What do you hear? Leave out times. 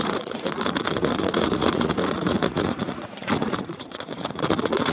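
Noisy rush of a road bike ride heard from a bike-mounted camera.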